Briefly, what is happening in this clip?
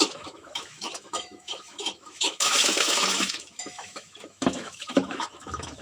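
A pig eating wet swill from a wooden trough.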